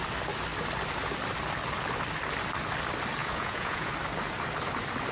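Steady chorus of frogs calling, a dense even mass of small croaks and clicks, with a continuous high thin whine over it.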